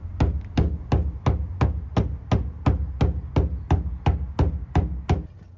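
A hammer striking the steel lip inside a car's wheel-arch fender, about sixteen even blows at roughly three a second that stop about five and a half seconds in. The blows are folding the fender lip back so new wheels will clear it.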